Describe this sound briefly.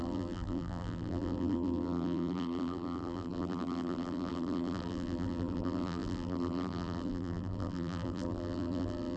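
Off-road dirt bike engine running hard.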